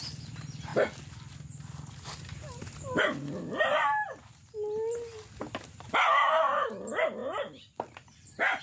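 Domestic animal calls: several loud cries, the longest and loudest about six seconds in, over a steady low hum that stops at the same moment.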